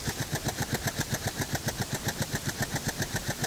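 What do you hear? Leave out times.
Common hedgehog snuffling with its nose in the leaf litter.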